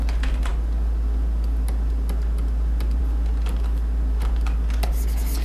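Computer keyboard keys clicking now and then, irregular single keystrokes like hotkey presses, over a steady low hum.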